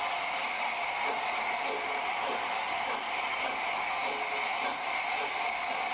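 Electric model train running past on the track: a steady mechanical whir from its motor and gears, with light irregular ticking from the wheels over the rails.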